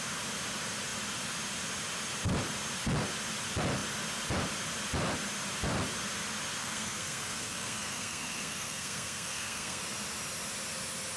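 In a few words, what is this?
jet engine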